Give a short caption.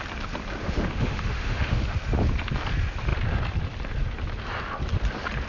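Wind buffeting the microphone of a camera on a moving mountain bike, with tyre noise and scattered knocks and rattles from the bike riding over a rough dirt forest trail.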